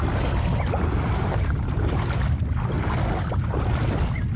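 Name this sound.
footsteps in water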